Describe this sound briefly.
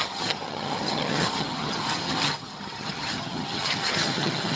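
Standing floodwater splashing and rushing into a roadside drain choked with fallen leaves.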